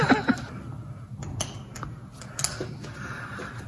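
A few faint, sharp clicks, spaced irregularly, as a plastic tag fastener on a new boxing glove is bitten and tugged off with the teeth, after a brief voice sound at the start.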